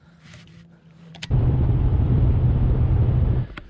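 Boat outboard motor running, a steady low hum under a loud rush of noise, coming in sharply about one and a half seconds in and cutting off abruptly shortly before the end.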